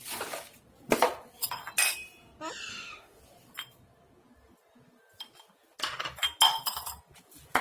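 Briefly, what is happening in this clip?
Stainless-steel tumbler clinking and knocking against the tile floor as it is handled.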